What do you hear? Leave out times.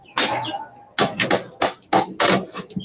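Hammer tapping a nail through a thin metal sheet, punching grater holes.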